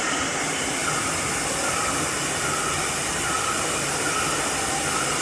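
Steady rushing background noise of a large indoor rainforest exhibit, with a faint short chirp repeating a little faster than once a second.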